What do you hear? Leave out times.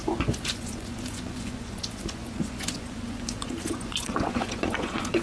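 Close-up chewing and biting of a person eating mutton and rice by hand, with many short, sharp wet mouth clicks through the whole stretch.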